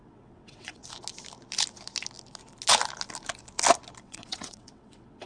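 A trading-card pack's wrapper being crinkled and torn open: a run of irregular crackling crunches, loudest about three and four seconds in.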